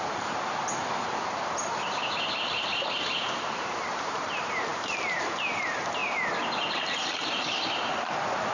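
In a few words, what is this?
bird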